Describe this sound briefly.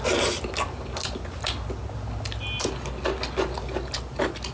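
Close-up mukbang eating sounds: a person chewing and biting food, with irregular short wet clicks and smacks.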